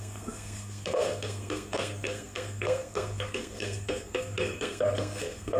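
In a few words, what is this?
spatula scraping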